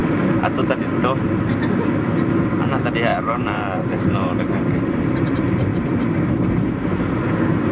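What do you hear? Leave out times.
Steady road and engine noise inside a car's cabin while driving at highway speed.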